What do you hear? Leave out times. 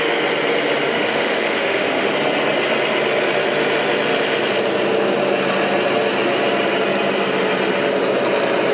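Radio-controlled model trucks running: a steady mechanical hum from small motors and gearing, with whining tones that rise and fall in pitch as the models speed up and slow down.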